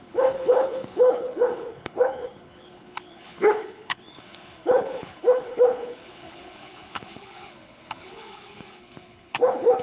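Kangal (Anatolian shepherd) dogs barking at a drone overhead, deep barks in short runs with a pause of a few seconds before another run near the end.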